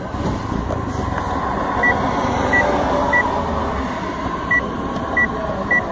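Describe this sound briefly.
Short high beeps from a 2015 Mitsubishi Mirage's instrument cluster, about nine at uneven spacing, sounding as the trip/display knob is pressed to step through the odometer, trip and average-fuel readings.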